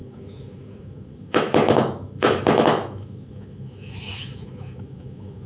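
Two quick clusters of sharp clicks and taps, about a second apart, each of three or four hits, followed a second later by a brief soft rustle: hard items being handled during an unboxing.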